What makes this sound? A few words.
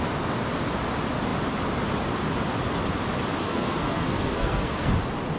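river rapids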